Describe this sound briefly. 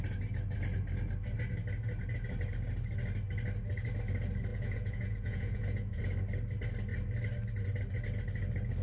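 1973 Plymouth Road Runner's 340 V8, fed by a six-pack of three two-barrel Holley carburettors, running steadily through its dual exhaust just after being started.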